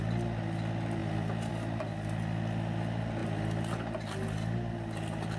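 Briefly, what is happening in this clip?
Excavator's diesel engine running steadily under load while its hydraulic cutter wheel grinds through asphalt, with a constant rough, crackly noise from the cut.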